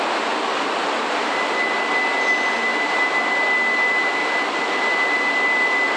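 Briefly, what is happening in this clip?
E3 series Shinkansen train standing at a covered platform, its equipment running with a steady loud rushing hiss.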